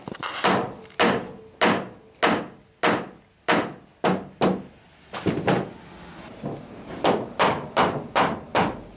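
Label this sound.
wood knock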